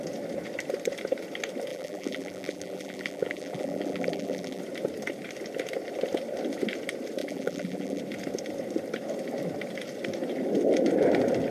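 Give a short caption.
Underwater sound picked up by an action camera under the sea: a steady muffled rumble with frequent small clicks and crackles.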